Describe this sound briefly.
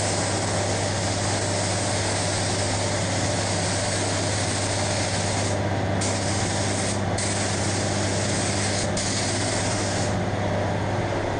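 Air-fed paint spray gun hissing steadily as it sprays clear lacquer over a steady low hum. The hiss breaks off briefly several times as the trigger is let go.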